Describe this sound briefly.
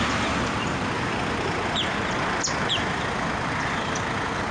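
Outdoor ambience.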